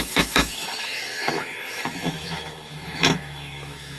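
Duncan Wizzzer spinning top being revved with quick strokes against a board, four sharp strokes in the first second. It is then let go and spins with a faint low steady hum, with a single knock about three seconds in.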